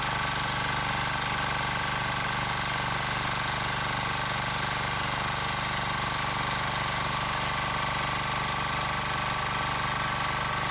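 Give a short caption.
Rotakt walk-behind rotary tiller's engine running steadily while its tines mill the soil.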